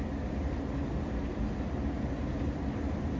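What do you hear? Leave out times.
Escalator running, a steady low mechanical rumble and hum from its step chain and drive.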